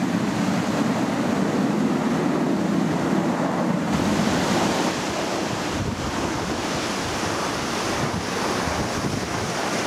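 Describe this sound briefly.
Jet roar from a nine-ship formation of BAE Hawk T1 jets with Adour turbofans, heard from the ground. A falling whine comes first.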